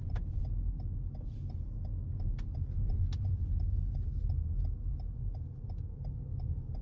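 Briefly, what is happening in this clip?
Road and tyre noise with a low rumble inside the cabin of a moving Toyota Crown Athlete hybrid.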